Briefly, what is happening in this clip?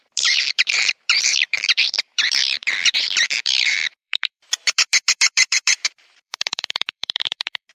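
A swiftlet lure-call track: a dense flock of edible-nest swiftlets twittering with high, overlapping chirps.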